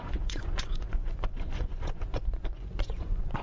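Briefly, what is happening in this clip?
Close-miked eating of red rice shrimp rice-noodle rolls: chewing and biting with many small, irregular wet clicks and crunches, over a steady low hum.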